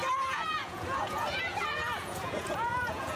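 Crowd of protesters shouting and yelling as they flee tear gas, several raised voices overlapping with no clear words.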